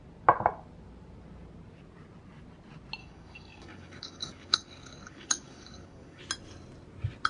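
Two soft knocks about half a second in, then a knife cutting strawberries on a ceramic plate, its blade striking the plate in a series of sharp, ringing clinks.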